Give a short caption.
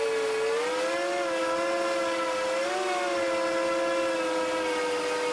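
Airboat's engine and air propeller running at speed.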